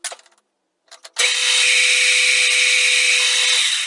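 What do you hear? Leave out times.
Metal lathe cutting a large metal disc: a steady machine whine with a high, even cutting note.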